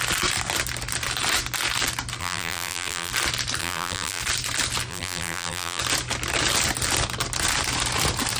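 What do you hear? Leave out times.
Clear plastic bag of diamond-painting drill sachets crinkling irregularly as it is handled and pulled at.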